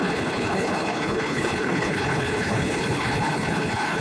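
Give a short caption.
Comeng electric suburban trains at a level crossing. One train pulls away with a slowly rising motor whine over the rumble of its wheels.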